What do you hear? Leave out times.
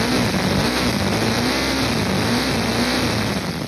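LEGO vacuum engine, an inline four-cylinder with square-head valves, running on vacuum suction and being revved.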